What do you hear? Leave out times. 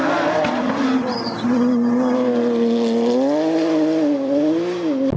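Porsche 911 rally car's flat-six engine revving up and down through a corner.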